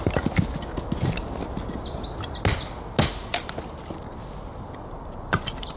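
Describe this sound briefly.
Hatchet chopping a piece of wood on a wooden chopping block.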